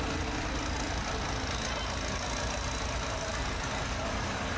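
Steady background noise with a distant engine running: a low, even rumble with no revving.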